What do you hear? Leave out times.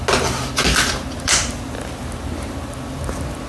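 A toucan handling small paper and plastic items with its bill on a countertop: scattered knocks and short rustling bursts.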